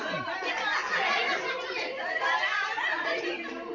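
Several women talking over one another at once: a chatter of overlapping voices.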